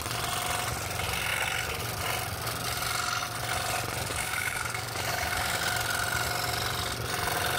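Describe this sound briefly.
Scroll saw running with its fine blade cutting through a thin wooden workpiece: a steady motor hum under a cutting sound that rises and falls as the piece is fed and turned along the pattern.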